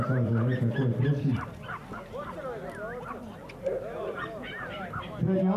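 Dogs whining and yipping in short, rising and falling cries, with a man's voice calling out at the start and again near the end.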